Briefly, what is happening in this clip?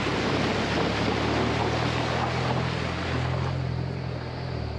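4WD wading through a shallow creek crossing: water splashing and rushing around the wheels over the engine's steady low running.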